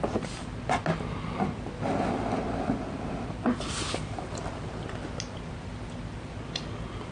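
A few light clicks and knocks of a metal spoon against a ready-meal tray, the loudest about half a second in, with a couple of brief rustles between them; otherwise near silence.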